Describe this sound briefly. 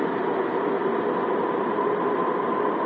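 Alstom Citadis Spirit light rail train standing at an underground station platform, giving a steady hum from its running onboard equipment.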